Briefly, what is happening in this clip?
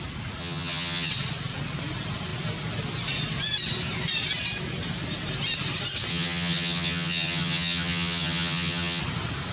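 Outdoor forest ambience: a steady low rumble under short, high-pitched chirping and warbling calls that come in clusters several times.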